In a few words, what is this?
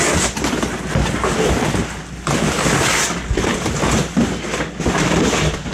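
plastic sheet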